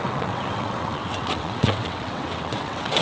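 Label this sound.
footsteps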